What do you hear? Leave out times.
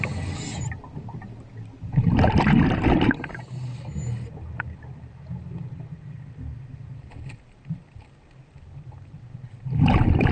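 A scuba diver breathing through a regulator, heard underwater.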